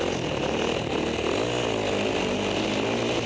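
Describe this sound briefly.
Husqvarna enduro motorcycle engine under hard riding, its pitch rising and falling over and over as the rider opens and closes the throttle, heard from a helmet-mounted camera.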